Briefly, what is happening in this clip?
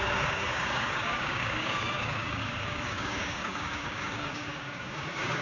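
Heavy-haul Scania truck with a multi-axle trailer passing close by: a steady rush of engine and tyre noise.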